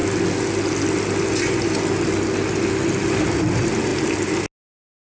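Eggplant and potato curry simmering and bubbling in a pot, with a steady hum underneath; the sound cuts off abruptly near the end.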